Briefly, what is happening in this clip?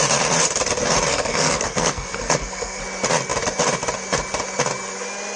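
Electric hand mixer running steadily as it beats thick cake batter in a stainless steel bowl, the beaters knocking against the bowl again and again.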